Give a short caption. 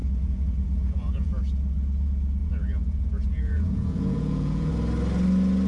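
Cammed LS 5.3 V8 in a pickup, heard from inside the cab as it accelerates.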